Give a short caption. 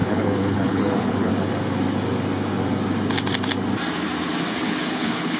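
Heavy municipal trucks' diesel engines running steadily to drive their water pumps, with the hiss of high-pressure water jets hosing down the street.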